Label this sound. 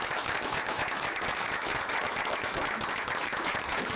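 applause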